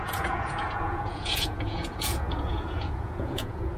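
Tape measure being handled against a cabinet drawer and its pull: a few short scrapes and clicks over a low steady rumble.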